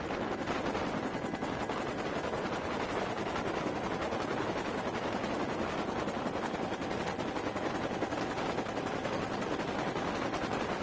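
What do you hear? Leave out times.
Bell UH-1 "Huey" helicopter in steady cruise flight, heard from inside the cabin: the rapid, continuous beat of its two-bladed main rotor with a steady turbine whine over it.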